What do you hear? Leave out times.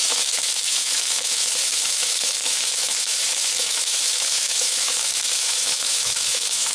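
Slices of firm tofu sizzling steadily as they pan-fry in hot oil in a steel wok.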